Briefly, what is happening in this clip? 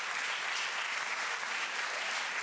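Audience applauding, a dense, even clapping that holds at a steady level.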